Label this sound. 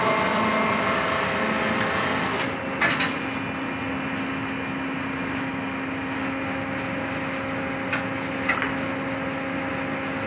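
band saw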